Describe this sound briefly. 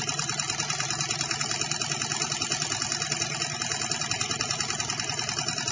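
Small model hot-air Stirling engine running steadily on a burning fuel tablet: a rapid, even mechanical clatter from its piston and flywheel linkage.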